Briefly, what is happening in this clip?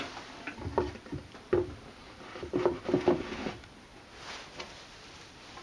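Scattered knocks, taps and light handling noises as wooden parts of a homemade disc sander are fitted by hand: a sandpaper disc pressed onto its plywood platen and the wooden work table set in place. The noises begin after a short quiet.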